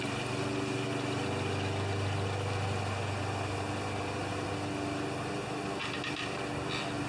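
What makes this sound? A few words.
engine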